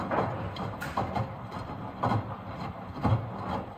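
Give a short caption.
Miele Professional PW 6065 Vario commercial washing machine tumbling during its first rinse: the drum turns, and wet laundry lifts and drops through the rinse water with uneven sloshing thumps over a low motor hum.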